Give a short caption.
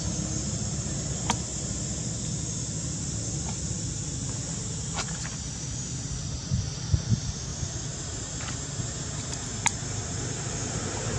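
A motor engine running steadily.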